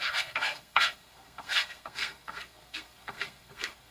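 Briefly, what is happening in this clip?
Spine of a knife blade scraping the factory varnish off a store-bought wooden axe handle down to bare wood, in a long series of short, sharp strokes, sometimes in quick runs.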